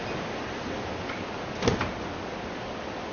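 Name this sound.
dishwasher door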